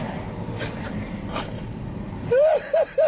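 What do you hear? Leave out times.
Loud laughter inside a moving car's cabin, over steady road noise.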